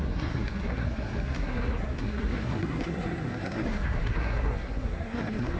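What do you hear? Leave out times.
Mountain bike descending a dirt trail at speed: heavy wind rumble on the microphone, with the tyres and the rattling bike giving many small knocks and clatters throughout.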